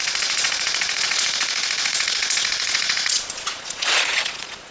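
Airsoft electric gun firing one long full-auto burst: a fast, even train of small pops, well over ten a second, lasting about three and a half seconds. A brief swish follows about a second later.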